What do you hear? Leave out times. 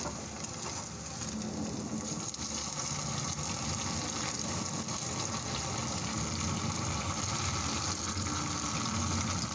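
Buttermilk-batter pua fritters deep-frying in hot oil in a kadhai: a steady sizzle, with a steel ladle stirring and turning them.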